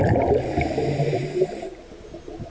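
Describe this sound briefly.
A scuba diver breathing through a regulator underwater.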